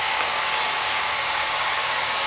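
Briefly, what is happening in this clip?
A home-movie film projector running.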